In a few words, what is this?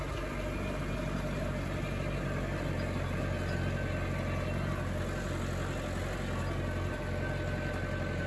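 tractor engine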